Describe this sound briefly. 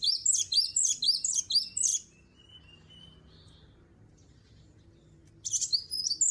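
Cinereous tit (gelatik batu) singing: four bursts of quickly repeated high notes, with short pauses between them.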